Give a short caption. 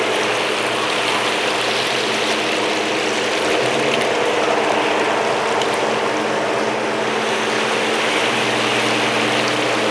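High-speed passenger catamaran's engines running with a steady low drone of several level tones, over a rush of water churned up at its stern as it manoeuvres to berth.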